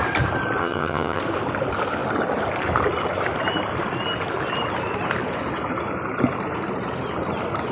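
Fast water in a small ditch, rushing steadily as it pours out at an outlet in the stone wall.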